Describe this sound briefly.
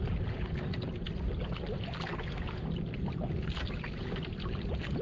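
Wind buffeting the microphone.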